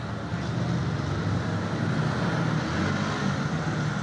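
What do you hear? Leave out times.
A motor vehicle's engine running close by.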